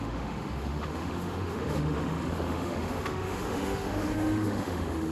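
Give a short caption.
City road traffic.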